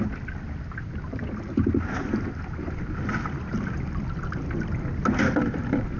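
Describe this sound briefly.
Steady wind and water noise as a rope of cottonii seaweed is hauled dripping out of the sea over the side of a small boat, with a few short knocks scattered through.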